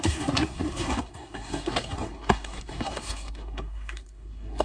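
Crumpled paper fast-food bag and wrapper crinkling and rustling as they are handled, in irregular rustles and small clicks that thin out towards the end.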